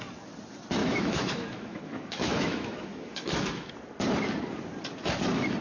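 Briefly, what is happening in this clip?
Aerial firework shells bursting.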